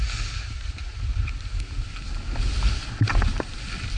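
Skis scraping and sliding over hard, chopped-up snow on a mogul run, the hiss swelling and fading with each turn, over a low wind rumble on the microphone. A few sharp clicks and knocks come about three seconds in.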